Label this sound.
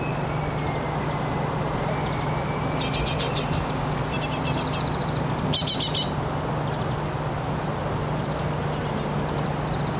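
great tit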